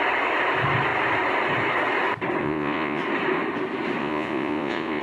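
Steady roar of storm wind and driving rain, heard through a screen's speakers. It dips briefly about two and a half seconds in, then goes on slightly duller.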